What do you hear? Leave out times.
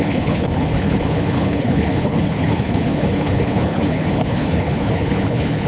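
Evektor EuroStar light aircraft's piston engine and propeller running steadily in level flight, heard from inside the cockpit with a constant rush of airflow over it.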